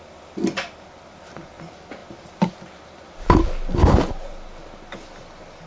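Desk handling noise as a man shifts in a desk chair and moves things on the desk: a few light clicks and taps, then two loud thumps about half a second apart, the second trailing off with a rustle.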